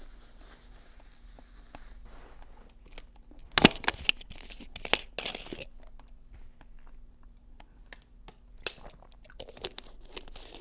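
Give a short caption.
Close-miked mouth sounds of chewing.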